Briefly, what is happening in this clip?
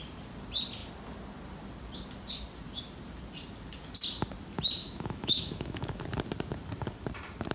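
Duckling peeping while held for tube feeding: scattered short high chirps.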